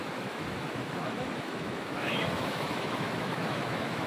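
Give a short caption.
Fast mountain river, the Kunhar, rushing over boulders: a steady, loud rush of whitewater.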